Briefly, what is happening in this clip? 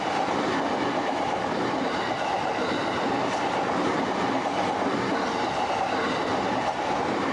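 Level crossing alarm ringing in a steady run of repeated dings.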